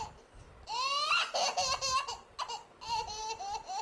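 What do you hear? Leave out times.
Toddler laughing and squealing in high-pitched bursts while playing.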